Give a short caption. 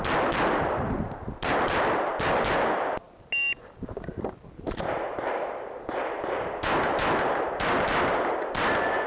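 Semi-automatic pistol fired in rapid strings of loud shots, each shot trailing off in an echo, with short pauses between strings.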